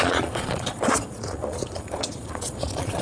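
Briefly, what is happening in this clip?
A person chewing a mouthful of rice and boiled quail eggs, with repeated wet mouth clicks.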